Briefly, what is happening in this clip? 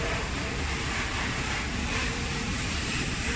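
Steady hiss of factory background noise.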